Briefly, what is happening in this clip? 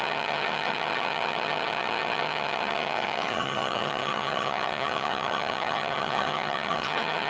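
Klein toy Miele Softtronic washing machine running its wash, the small electric motor whining as it turns the drum.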